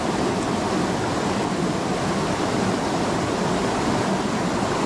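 Fast, shallow river current rushing over rocks, a steady loud rush of water.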